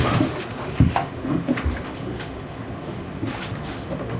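Bathwater sloshing and lapping as a child shifts and sits down in a full bathtub, with a few small splashes and knocks, the sharpest about a second in.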